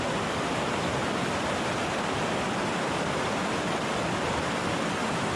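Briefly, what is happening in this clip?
Shallow, fast river rushing over rocks and boulders in rapids, a steady even rush.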